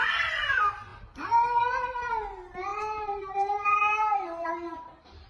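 A cat yowling: a short wavering yowl, then a long drawn-out one lasting about three and a half seconds, with a click just before the end.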